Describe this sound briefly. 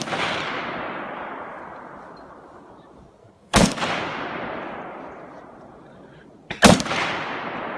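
About fifteen gunshots fired from the prone position, each with a long echoing tail.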